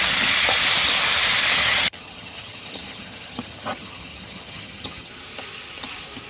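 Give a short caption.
Fresh tomatoes and green chillies frying in hot oil in a metal kadai.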